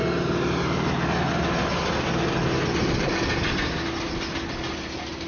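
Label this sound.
jet engine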